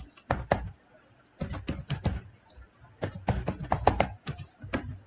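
Computer keyboard being typed on, keystrokes clicking in several short bursts with brief pauses between.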